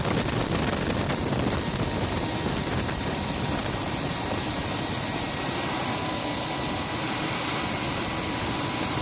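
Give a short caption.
Gas turbine engine of a Rover Jet 1 recreation running steadily while the car is driven, heard from on board: a loud, even rushing hiss with a strong high whine.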